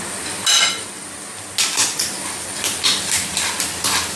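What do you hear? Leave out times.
A utensil clicking and scraping against a frying pan as calamari pieces are stirred, with the pan sizzling underneath.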